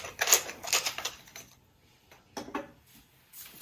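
Hand pepper grinder being twisted: a quick run of grinding clicks that stops about one and a half seconds in, followed by a couple of faint handling sounds.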